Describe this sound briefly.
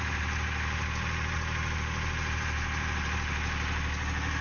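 Mercedes-Benz Unimog 406's inline-six diesel engine running steadily under way, heard from inside the cab.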